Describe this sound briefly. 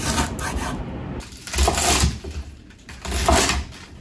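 Chef's knife cutting vegetables on a wooden cutting board. First come slow, separate cuts through an onion.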